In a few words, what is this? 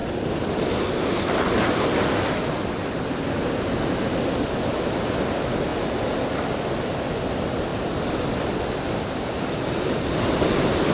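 ocean surf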